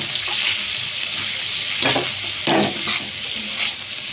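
Sliced bitter gourd frying in oil in a metal kadai (wok), hissing steadily while a metal spatula stirs and scrapes through it. Two sharp knocks of the spatula against the pan come near the middle.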